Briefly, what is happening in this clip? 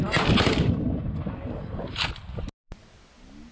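Shotguns firing at flying ducks.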